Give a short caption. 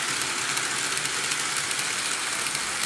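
Vintage Märklin H0 model trains running on metal M-track: a steady hiss and rattle of wheels on the stamped-steel rails, with a faint low hum from the locomotive motors.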